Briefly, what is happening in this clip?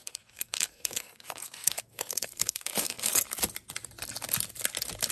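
Foil wrapper of a Pokémon Brilliant Stars booster pack being torn open and crinkled by hand.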